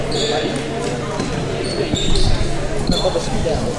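Crowd chatter in a school gymnasium, with a basketball bouncing on the hardwood court and several short high squeaks; one thump stands out about three seconds in.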